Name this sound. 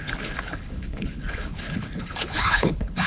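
fishing reel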